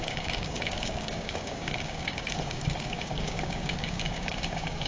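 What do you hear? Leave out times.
Underwater ambience heard from a descending diver: a steady crackle of countless tiny clicks, typical of snapping shrimp on a rocky reef.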